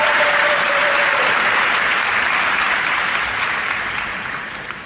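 Arena audience applauding, fading steadily away over a few seconds, with a held tone over the first second and a half.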